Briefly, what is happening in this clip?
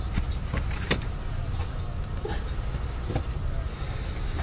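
Trading cards being handled and shuffled by hand: scattered light clicks and soft rustles of card edges and sleeves, over a steady low hum.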